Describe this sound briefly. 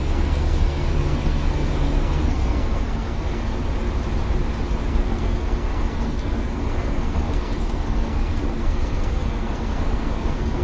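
Scania K320UA bus running along a concrete guided busway: a steady rumble of engine and tyres on the track.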